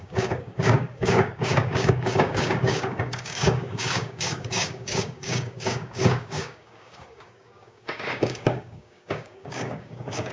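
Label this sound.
ratchet wrench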